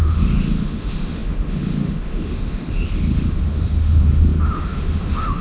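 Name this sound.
cat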